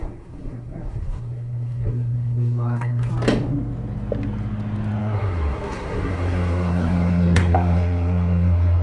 lots of office biz talk eaves drop
2 July 2018, 10:34